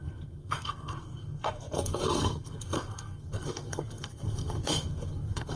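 A plastic tub of wipes and a damp wipe being handled: scattered light clicks and taps, two spells of crinkly rustling from the wipe, and one sharp click a little after four and a half seconds in.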